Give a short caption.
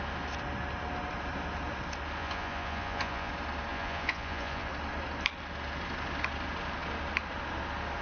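Diesel locomotive running steadily with a low rumble and a constant hum.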